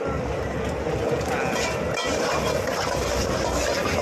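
Eggs sizzling in hot oil in a wok, with a metal spatula scraping and clinking against the pan.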